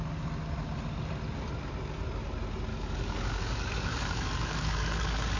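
Diesel train running by: a low engine rumble with wheel and rail noise, growing steadily louder over the last few seconds.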